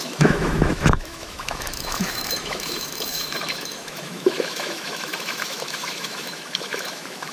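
Shallow creek water trickling over stones, with two loud low thumps about half a second in.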